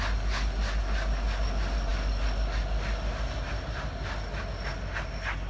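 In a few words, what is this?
steam train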